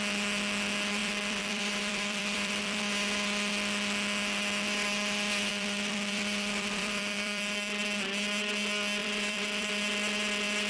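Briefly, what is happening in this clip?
Airboat engine and propeller running steadily at high speed.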